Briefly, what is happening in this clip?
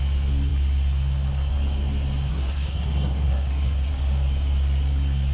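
Handheld electric polisher running with a steady low hum and a thin high whine.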